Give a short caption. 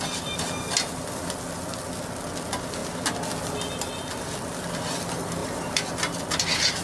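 Fried rice being stir-fried on a flat griddle: a spatula scraping and clacking against the hot plate in quick, irregular strokes over a steady sizzle.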